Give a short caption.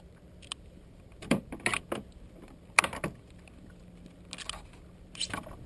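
Fishing rod and tackle knocking and clattering against a plastic kayak as the rod is handled: several short, sharp knocks.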